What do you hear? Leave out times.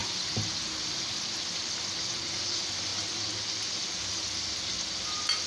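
Lobongo lotika pastries shallow-frying in a little oil in a steel kadai: a steady sizzle.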